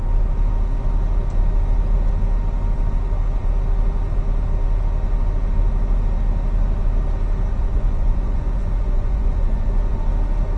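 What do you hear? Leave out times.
Radio-controlled truck driving, heard from its onboard camera as a steady rumbling noise with no clear rhythm.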